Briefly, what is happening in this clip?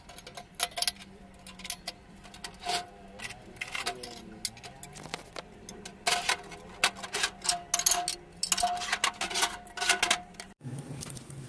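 Dishes and kitchenware being handled and set down: ceramic bowls and other items clinking and knocking irregularly on the counter and a wire dish rack.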